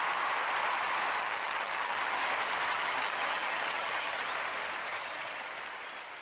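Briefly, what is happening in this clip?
Crowd applauding and clapping. It swells briefly.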